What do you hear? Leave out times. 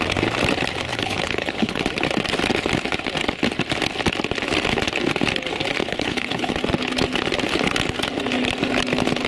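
Heavy rain with a dense crackle of drops, over race car engines running in the distance, their pitch rising and falling repeatedly as they accelerate and shift on a wet track.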